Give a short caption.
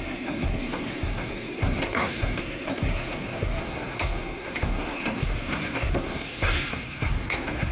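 Masala sizzling in the oil of a pressure cooker as raw chicken pieces are added and stirred, with sharp clinks and scrapes of a steel spoon against the metal pot.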